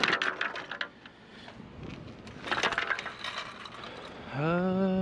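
Hard junk clattering and rattling in short bursts as a curbside scrap pile is handled and picked through. Near the end, a pitched tone rises and then holds steady for over a second.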